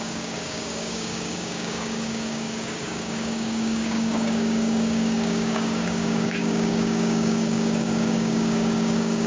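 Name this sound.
filling machine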